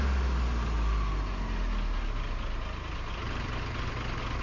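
Mahindra Jivo 365 4x4 compact tractor's three-cylinder diesel engine running under load as it pulls a chained dump truck through sand, a steady low drone.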